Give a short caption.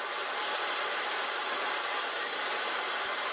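Table saw's motor and blade running steadily at speed, a constant whirr with no cut loading it.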